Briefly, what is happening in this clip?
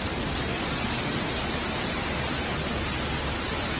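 Torrential rain and rushing floodwater, a steady, even hiss of water. First floodwater pours down escalators into a metro station.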